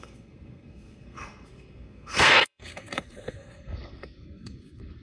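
One loud, sharp smack about two seconds in, among faint taps and clicks.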